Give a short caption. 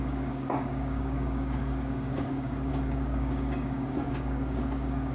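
A knife knocking on a cutting board while slicing a cooked beef rib steak: a handful of sharp, irregular knocks.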